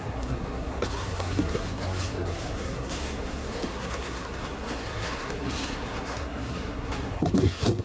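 A steady low machine hum with light clinks, then stainless steel food pans knocking and clanking loudly as they are handled, about seven seconds in.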